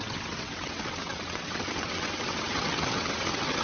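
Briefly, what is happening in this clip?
Steady rain falling on a tent, heard from inside the tent.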